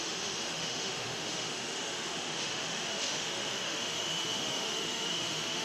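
Electric gear motors with worm-gear reducers on a welding roller rotator running and turning the rollers, a steady mechanical hum with a constant high whine. Two light clicks come about two and a half seconds in.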